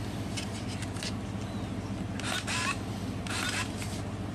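Handling clicks and clacks from an empty Canon EOS Kiss film SLR body held with its back door open: a few sharp clicks, with two louder short clattering clacks around the middle, over a steady low hum.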